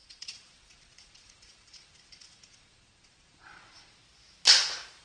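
Small plastic clicks and rattles as a salvaged optical-drive sled mechanism with its driver board is handled and turned, then one sharper, louder knock about four seconds in.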